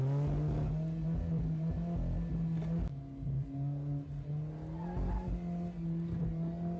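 Alfa Romeo 4C's turbocharged four-cylinder engine heard from inside the cockpit, pulling hard at fairly steady revs while the car is driven through a cone course, with brief dips and shifts in pitch about three and five seconds in.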